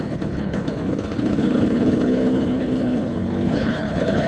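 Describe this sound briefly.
Two-stroke Yamaha dirt bike engine running under load as it climbs a steep, rough trail, revs rising and falling again and again.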